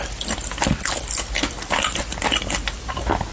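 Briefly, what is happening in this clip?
Close-miked chewing of food: a dense, irregular stream of wet mouth clicks and smacks.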